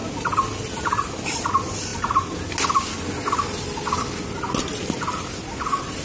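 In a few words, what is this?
animal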